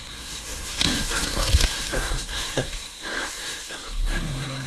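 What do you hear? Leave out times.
Jungle soundscape of insects chirping in a steady pulse.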